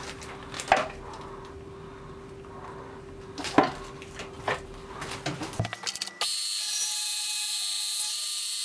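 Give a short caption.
Metal-shop machining in separate takes. A belt grinder runs with a strong motor hum while a steel piece is ground against the belt, throwing sparks.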